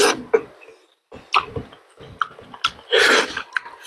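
Close-up eating sounds: bites into a soft food, with wet mouth noises and chewing. There are two longer, loud noisy bursts, one near the start and one near the end, and shorter sharp clicks in between.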